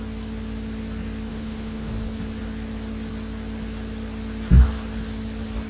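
Steady low electrical hum on the recording, with a short low thump about four and a half seconds in.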